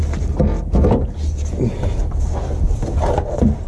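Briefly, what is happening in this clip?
The Honda Element's stock plastic fuel tank, still about half full of fuel, being worked down from under the car: irregular knocks, scrapes and rubbing of the tank against the underbody and the pavers, with the fuel sloshing inside.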